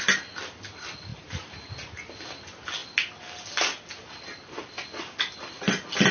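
Eating sounds: chewing and mouth noises, with spoons clicking and scraping against steel bowls, a few louder clicks near the end.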